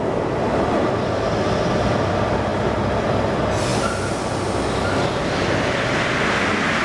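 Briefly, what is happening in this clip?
Alstom NS-74 rubber-tyred metro train standing at an underground platform, its ventilation fans running with a steady hum.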